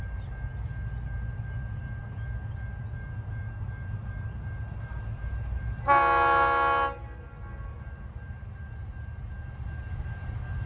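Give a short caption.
Approaching diesel freight train led by G-class locomotives G532 and G515.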